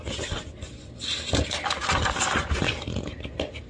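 The pages of a picture book being turned by hand: paper rustling and sliding for about three seconds, ending with a sharp flick of the page.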